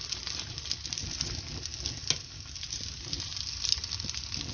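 Quail eggs frying in a cast-iron skillet, sizzling steadily with scattered crackling pops, and one sharper click about two seconds in.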